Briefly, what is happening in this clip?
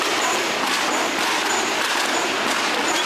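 Busy street noise at a large outdoor gathering: a crowd chattering while motorcycles ride past.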